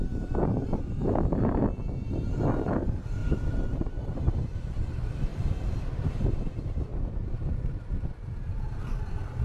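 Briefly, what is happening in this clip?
Wind rushing over an onboard camera's microphone as a Sur-Ron electric dirt bike races up a dirt track, with rumble and rattle from the tyres and chassis over the bumps and a faint electric motor whine coming and going.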